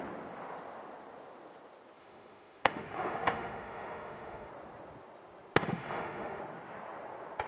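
Aerial firework shells bursting: two loud bangs about three seconds apart, each followed by a rolling echo and a smaller pop.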